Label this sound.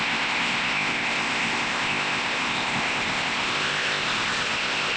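stream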